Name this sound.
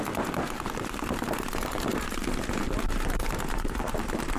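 paintball marker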